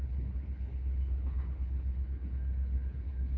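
Freight cars rolling slowly across a steel railway bridge, a steady low rumble.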